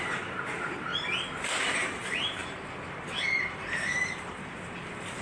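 Budgerigar in its cage giving a few short, rising chirps, with a sharp flap or knock about one and a half seconds in.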